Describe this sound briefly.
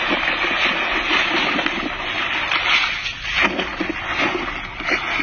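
Water splashing and sloshing as a long-handled landing net is plunged and churned in a hole in lake ice, with muddy water and slush pouring off the net onto the ice. The splashing is continuous, swelling and dipping with each stroke.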